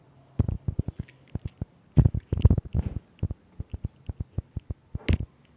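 Irregular clicks and knocks of hard objects being handled, with the loudest knocks about two seconds in and near the end.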